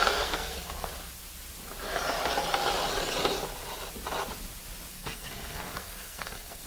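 Pencil scratching along a paper rocket body tube as a line is drawn against an aluminum straightedge, two strokes of about a second each. Light clicks and taps follow as the tube is handled.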